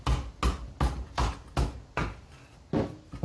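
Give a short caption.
Hammer striking a Ford 6.0 VGT turbocharger's housing to knock it loose from the turbo.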